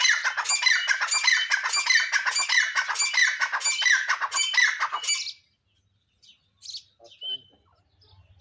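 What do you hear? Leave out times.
Grey francolin calling: scattered short chirps.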